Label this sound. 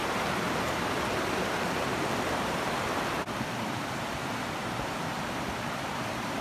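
river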